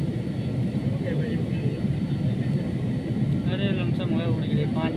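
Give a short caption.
Steady drone of an airliner in flight, its engine and airflow noise heard inside the passenger cabin.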